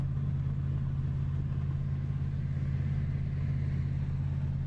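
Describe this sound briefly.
Steady low drone of a 2003 Dodge Ram 1500's 4.7-litre V8 and road noise heard inside the cab, cruising at about 70 mph and 2,000 rpm and running smoothly with no stalling after all eight coil packs were replaced.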